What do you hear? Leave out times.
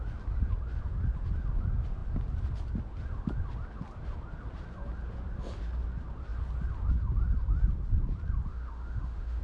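Wind rumbling on the microphone during a bike ride.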